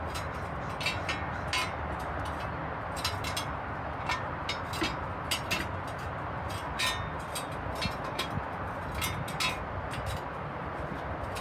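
Scattered light clinks and knocks, about fifteen at irregular intervals, from tools and metal parts being handled during an oil change, over a steady low hum.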